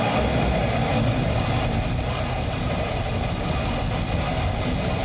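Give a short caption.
Extreme metal band playing live at full volume: heavily distorted electric guitars, bass and drums merge into a dense, unbroken low roar.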